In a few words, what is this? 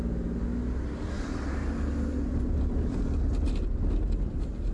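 train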